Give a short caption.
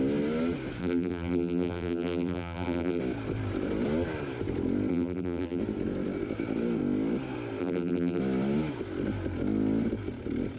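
KTM dirt bike engine revving up and down over and over as the throttle is opened and closed.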